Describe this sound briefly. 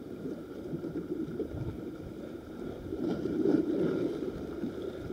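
Sea water lapping and sloshing at the water's edge, with wind on the microphone.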